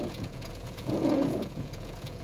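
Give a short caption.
Car windshield wipers sweeping across a rain-wet windshield, heard from inside the car.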